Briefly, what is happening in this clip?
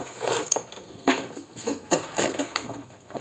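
Handling noise from wiring work inside a 3D-printed plastic wing fuselage: irregular clicks and rustles of wires, connectors and the plastic shell being handled as the leads are plugged in and tucked away.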